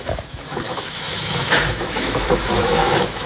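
A burlap sack rustling and brushing against a cardboard box as hands handle it and tuck it over the box.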